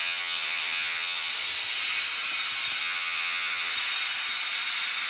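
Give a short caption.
Märklin HO model train, an SBB Re 4/4 II electric locomotive hauling two-axle freight cars, running along the layout track: a steady whir of the motor and gears with the rattle of wheels on the rails.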